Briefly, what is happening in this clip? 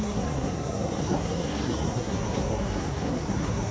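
Steady wind buffeting the microphone on an open boat on the water.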